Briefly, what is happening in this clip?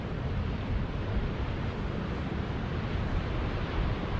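Steady rushing water, an even unbroken roar with no rise or fall.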